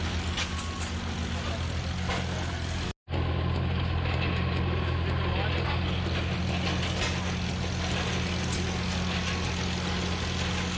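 Antique stationary engines running steadily with an even, fast low pulse, with people talking in the background. The sound cuts out for a moment about three seconds in, then carries on.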